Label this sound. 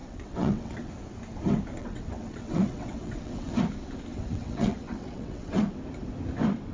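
steam locomotive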